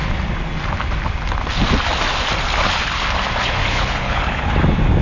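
Vehicle driving on a wet dirt road, heard from a microphone outside by the front wheel: wind buffeting the microphone over a low engine and road rumble. The tyres hiss and crunch through mud and gravel, the hiss growing louder for a couple of seconds in the middle, with a few small clicks of grit.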